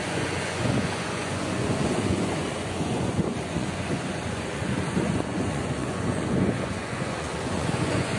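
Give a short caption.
Wind buffeting the microphone of a motorcycle moving at speed, in uneven gusts over a steady rush of engine and road noise.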